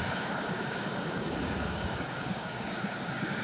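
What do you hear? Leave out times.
Airbus A320's jet engines running at low taxi power: a steady whine over a broad rush, growing slowly fainter.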